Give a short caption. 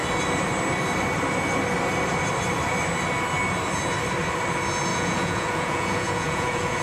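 Steady running noise of a slow-moving Amtrak passenger train heard from inside the car, wheels rolling on the rails.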